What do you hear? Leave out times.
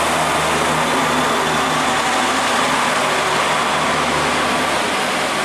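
Northern diesel multiple unit running along the platform, its underfloor diesel engine droning under the rumble and hiss of the train.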